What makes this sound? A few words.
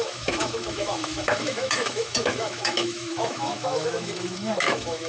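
stirring pot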